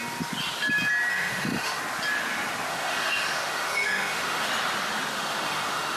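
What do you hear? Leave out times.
Metal-tube wind chime ringing in the wind, several clear high notes overlapping and fading.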